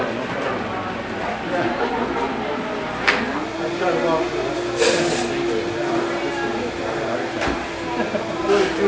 wow. a busy noontime at everyones favorite cafe: CAFE FINA. blanca rests out in the parking lot as chinqi really nails this one.
28 June 2018, 11:54